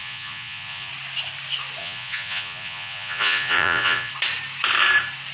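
Onions and spices sizzling steadily in oil in a frying pan. About three and a half and four and a half seconds in there are two louder rasping bursts of about a second each, with a ringing edge.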